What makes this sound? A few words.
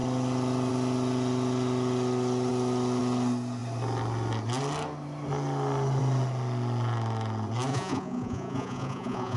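car engine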